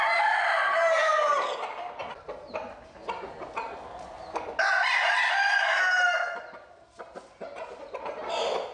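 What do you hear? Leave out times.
American Sil (Asil) gamecock roosters crowing again and again, about eight crows, some louder than others.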